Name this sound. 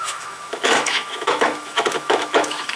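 chisel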